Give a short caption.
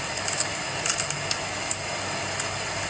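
Block of cheese rubbed across a flat stainless-steel hand grater, giving short rasping scrapes.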